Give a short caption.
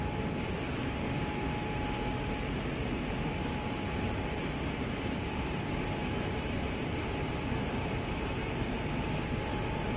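Steady roar of industrial machinery at an aluminium melting and holding furnace, with a thin whine that fades in and out.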